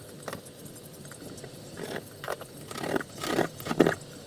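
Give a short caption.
Irregular scraping, tapping and clattering of hand work on a drywall ceiling, over a steady hiss.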